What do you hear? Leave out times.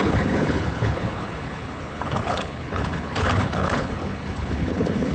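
Mack LEU garbage truck's engine running as it pulls up.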